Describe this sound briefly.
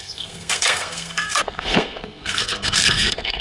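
Football goal net being hung on the metal goal frame.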